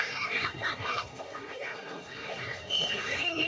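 Children shouting and chattering while they play on an inflatable bouncy castle, with a child's high, drawn-out cry near the end.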